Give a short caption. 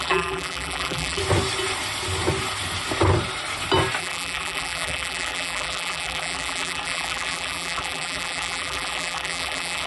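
Sliced peppers, tomatoes and onion sizzling in an aluminium pot, with a wooden spoon stirring them.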